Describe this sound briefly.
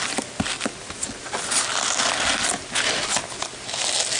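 Soft Sbabam Melmito slime studded with small foam beads being squeezed and kneaded by hand: a continuous run of faint, irregular little crackles and clicks.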